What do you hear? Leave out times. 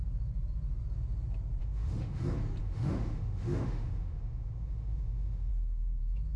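Chevrolet square-body truck engine idling steadily after a cold start, a low rumble heard from inside the cab.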